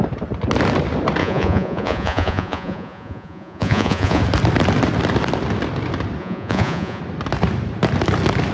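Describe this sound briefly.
Fireworks display going off.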